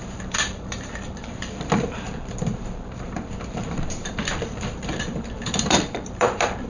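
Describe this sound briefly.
Hard plastic toy parts clicking and clacking irregularly as Power Rangers Samurai Disc Cycle toys are pulled off and snapped onto a Megazord action figure, over a faint steady low hum.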